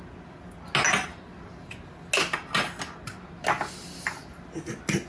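A metal spoon clinking and tapping while black pepper is spooned onto raw steaks: a few sharp, irregular clicks and knocks, more of them near the end.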